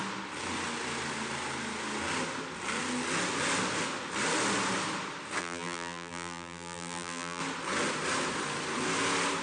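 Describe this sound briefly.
Monster truck engine revving hard in repeated rising and falling surges.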